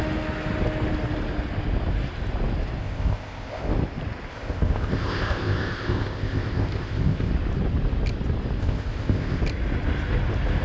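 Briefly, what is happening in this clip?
Small waves washing and breaking over the rocks at the waterline, with wind buffeting the microphone as a steady low rumble.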